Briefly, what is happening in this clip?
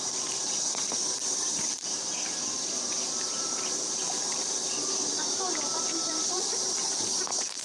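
A steady, high-pitched insect drone from the trees runs unbroken. Faint voices and a few sharp clicks sit over it.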